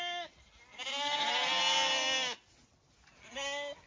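Zwartbles sheep bleating behind the gate: three separate calls, a short one at the start, a long one about a second in, and another short one near the end.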